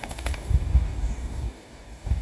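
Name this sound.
microphone rumble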